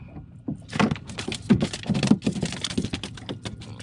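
Quick, irregular clattering and tapping for about two seconds, starting about a second in: a small speckled trout being worked off a jig hook with fishing pliers in the boat.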